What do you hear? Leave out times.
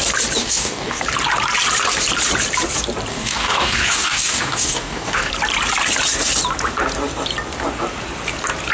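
A steel-wool scrubber rubbing the skin of a smoked pork leg in a steel basin of water, in irregular strokes, with water trickling and splashing.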